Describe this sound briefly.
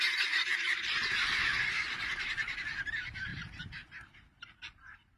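A large flock of white birds calling all at once in a dense, harsh chatter.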